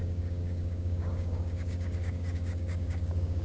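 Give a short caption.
A small round watercolor brush scratching and dabbing lightly on paper, heard as clusters of faint short scratchy ticks, over a steady low hum.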